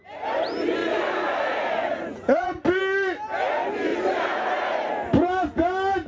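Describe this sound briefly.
A large rally crowd shouting and cheering in a steady roar.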